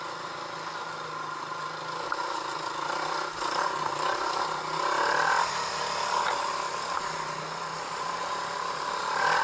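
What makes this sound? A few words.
dirt bike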